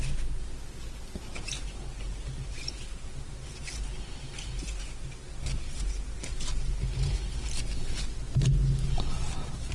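A stack of cardboard baseball cards being thumbed through by hand: cards sliding over one another in a string of soft scrapes and light clicks, with one louder click about eight seconds in.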